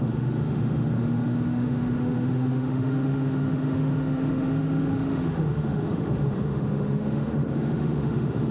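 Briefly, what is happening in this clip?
Snowmobile engine running at low speed, its pitch wavering gently up and down without a hard rev.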